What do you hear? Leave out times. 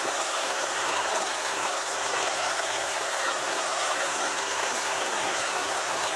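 Shallow river running over a rocky bed: a steady rush of flowing water.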